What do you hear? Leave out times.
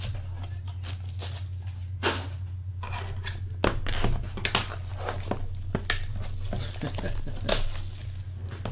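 Foil trading-card pack wrappers and their boxes being handled and torn open, in a run of short crinkles and rips over a steady low hum.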